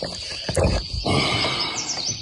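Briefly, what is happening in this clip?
Handling noise in a small boat: scattered soft knocks and rustles.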